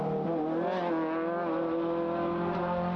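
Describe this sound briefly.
Rally car engine revving hard at full throttle, its pitch climbing through each gear and dropping sharply at the shifts and lifts, over several passes.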